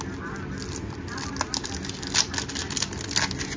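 Foil wrapper of a Bowman baseball card pack being torn open by hand: irregular crinkles and crackles, coming thicker from about one and a half seconds in.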